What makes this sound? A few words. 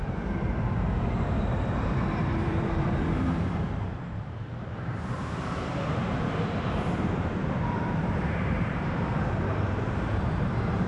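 room ambience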